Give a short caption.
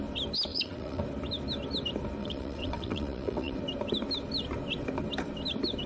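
Week-old White Leghorn chicks peeping continuously.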